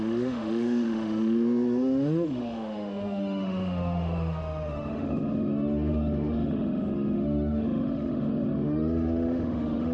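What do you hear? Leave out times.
Dirt bike engine being ridden hard, its note rising and falling continuously with throttle and gear changes as it works through soft sand.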